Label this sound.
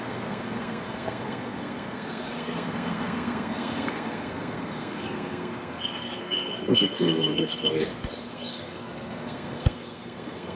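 bird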